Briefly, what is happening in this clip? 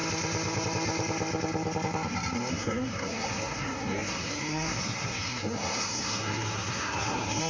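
BMW E36 3 Series engine held at high revs while drifting, the revs dipping and climbing back a few times, with the rear tyres squealing against the tarmac.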